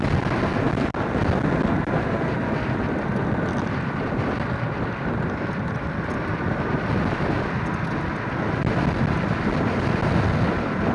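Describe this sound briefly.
Wind rushing over the microphone of a 60V electric scooter with dual 1200W motors ridden at speed, with a thin motor whine that glides down and up in pitch with speed.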